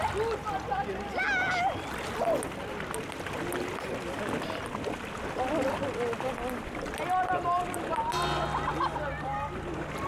Strandbad Tegeler See, Tischtennisplatten, Schwarzer Weg, Berlin, Deutschland - Strandbad Tegeler See, Tischtennis
Strandbad Tegeler See, Tischtennisplatten, Tischtennis